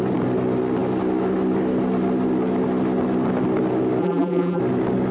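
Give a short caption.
Spirit of Goodyear blimp's engines and propellers in flight, heard inside the gondola as a loud, steady drone that holds one pitch.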